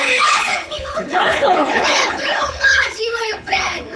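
A roomful of children's voices talking and calling out over one another, high and overlapping, with no single clear speaker.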